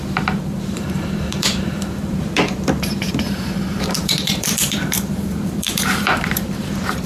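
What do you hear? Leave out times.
Marker pens and caps handled on a wooden table: scattered sharp plastic clicks and clacks.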